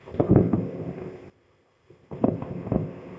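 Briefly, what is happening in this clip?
Distant aerial fireworks going off: clusters of rapid, dull booms and crackles.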